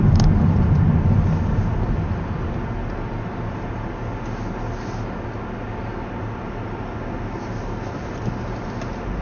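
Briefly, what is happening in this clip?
Car driving in city traffic.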